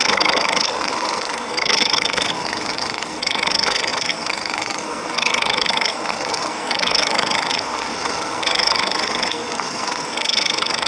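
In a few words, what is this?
cat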